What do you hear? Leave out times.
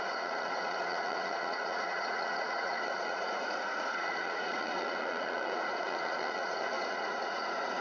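Radio-controlled model fire truck making a steady engine-like drone with a whine in it, unchanging in pitch and level, thin with no deep bass.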